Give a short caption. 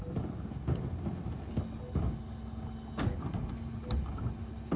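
Peterbilt 348 rear-load garbage truck's diesel engine running, with repeated knocks and clatter of trash and bins at the rear hopper.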